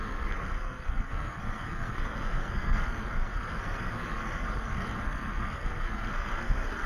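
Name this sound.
vehicle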